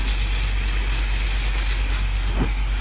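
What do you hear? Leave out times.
Steady low engine drone of a fire pump feeding the hose, with the even hiss of the water jet spraying onto smouldering brush.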